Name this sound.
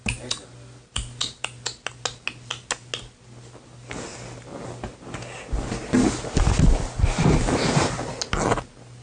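clicks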